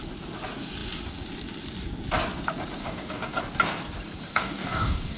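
Beef chorizo and onions sizzling in a cast iron skillet, stirred with a spatula that scrapes the pan several times. The food is sticking to the skillet, which is new and not yet seasoned.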